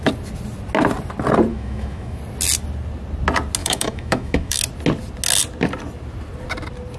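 Wrench loosening a car battery's terminal clamp, then the clamp being worked off the post: an irregular run of sharp metal clicks and short scrapes.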